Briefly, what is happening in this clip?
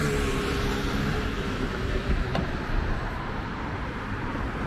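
City street traffic.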